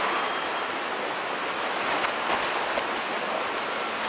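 Rushing, churning water as waves surge around a large ship's hull just after its launch; a few faint clicks about two to three seconds in.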